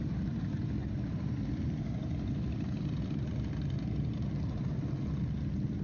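A procession of large cruiser and touring motorcycles riding past in a steady stream, making a continuous loud, low engine noise.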